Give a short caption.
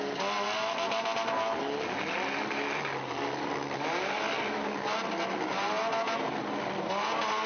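Several small demolition derby cars' engines revving hard together, their pitch climbing and dropping over and over as the cars ram and back off, with tyres spinning on the dirt.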